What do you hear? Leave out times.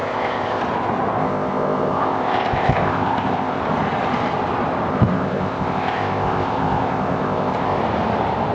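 Steady outdoor rushing noise of wind and traffic.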